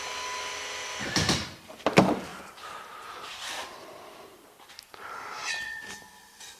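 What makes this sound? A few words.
electric actuator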